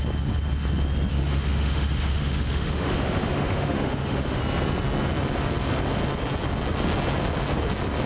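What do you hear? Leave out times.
A multicopter drone's motors and propellers humming steadily, heard through the onboard camera's microphone.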